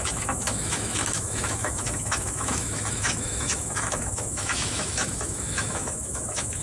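A cat's paws and claws tapping and scratching faintly on a sloping plank as it climbs, a scatter of light irregular clicks with a quick pair about a second in, thinning out in the last couple of seconds. A faint steady low hum lies underneath.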